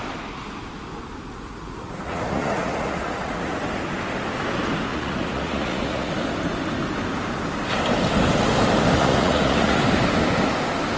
Noordwijk, Nederlands - The sea
Noordwijk-Aan-Zee, the sea at Kachelduin.